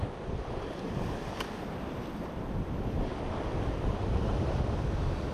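Wind buffeting the microphone over ocean surf washing and breaking against the rocks below.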